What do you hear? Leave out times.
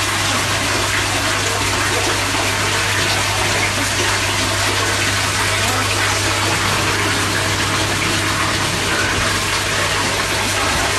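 Water running steadily into a fish tank as it is topped up with fresh cold water, with a low steady hum underneath.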